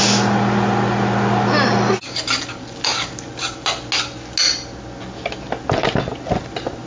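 A steady appliance hum cuts off suddenly about one and a half seconds in, followed by a metal spoon clinking and scraping against a bowl as oatmeal is stirred.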